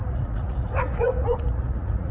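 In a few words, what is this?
dog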